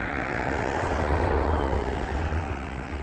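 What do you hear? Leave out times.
A vehicle passing by.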